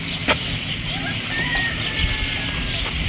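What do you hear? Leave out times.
Outdoor ambience: a steady high chorus of chirping birds over a low, uneven rumble.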